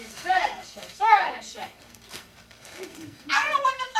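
Voices in untranscribed, speech-like sounds: two short rising-and-falling vocal sounds in the first two seconds, then a louder run of quick voiced sounds starting near the end.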